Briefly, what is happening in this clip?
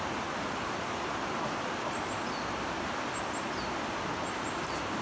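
Steady outdoor background hiss.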